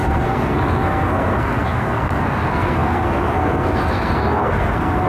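Steady rain noise with scattered faint ticks of drops.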